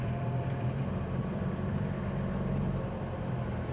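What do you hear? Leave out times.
Old Mitsubishi L300 pickup's engine running while it carries a heavy overload, heard from inside the cab.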